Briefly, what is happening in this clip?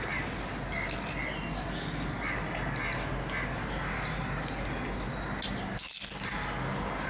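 Close-miked eating sounds: a man chewing luchi and tearing the puffed fried bread by hand.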